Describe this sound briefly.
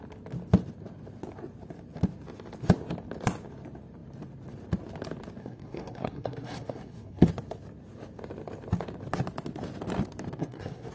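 Hands handling and opening a cardboard action-figure box with a plastic tray inside.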